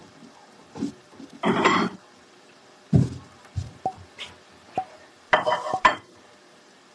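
Cooking utensils knocking and clattering against pans and dishes on a stovetop: a string of sharp clinks, with two longer clattering bursts, one about one and a half seconds in and one near the end.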